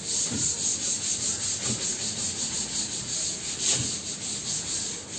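Board eraser rubbing chalk off a blackboard: a soft, continuous scrubbing sound made of repeated wiping strokes.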